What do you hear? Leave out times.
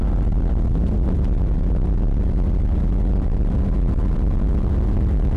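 1995 Ferrari F355 Challenge's V8 engine pulling hard at speed, heard from inside the cabin over heavy wind and road noise.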